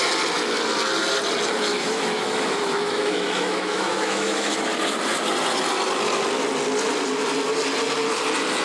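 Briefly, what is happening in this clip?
Field of late model stock cars racing on a short oval, their V8 engines making a loud, steady drone whose pitch rises and falls as they go around.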